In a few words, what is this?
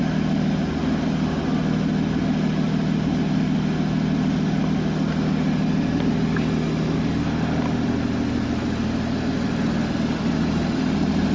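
car engine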